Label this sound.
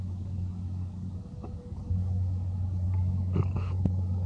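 motor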